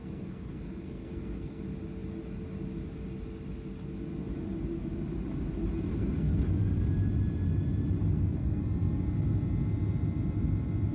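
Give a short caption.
Boeing 737-800's CFM56 turbofan engines spooling up to takeoff thrust.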